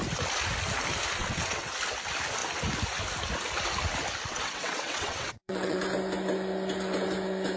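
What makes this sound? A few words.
wind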